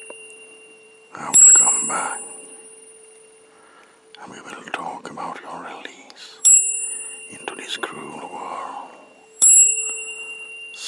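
Metal tuning forks struck three times, about one, six and nine seconds in. Each strike is a sharp ping with high ringing overtones that fade over a few seconds, over a low steady tone that rings throughout.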